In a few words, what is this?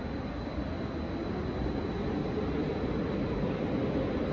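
subway train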